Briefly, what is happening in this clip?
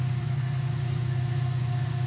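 Diesel locomotive engine of a loaded coal train working under load as it approaches, a steady deep rumble that grows slightly louder.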